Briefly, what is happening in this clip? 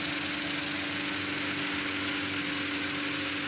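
120-litre vibratory finishing machine running: a steady motor hum under a dense, even rattle of metal parts churning with red cone-shaped and grey cylindrical polishing media in the bowl.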